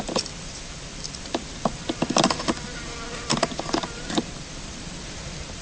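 Spring-loaded battery clamps clicking and scraping as a solar panel's black lead is clipped onto the negative terminal of a Thumper portable battery: a scatter of small clicks, the sharpest about three seconds in.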